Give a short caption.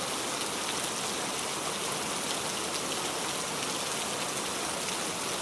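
Steady rain falling, an even hiss that holds at the same level throughout.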